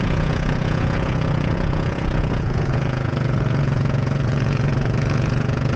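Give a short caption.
Go-kart engine running hard, heard from on board the kart. Its pitch falls and rises with the throttle through the corners.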